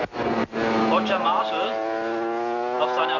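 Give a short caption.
Racing motorcycle engines at high revs going past one after another, their pitch rising and falling as the riders change gear and as each bike passes.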